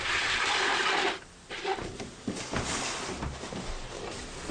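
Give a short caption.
Cardboard shoebox being drawn across a wooden floor and handled.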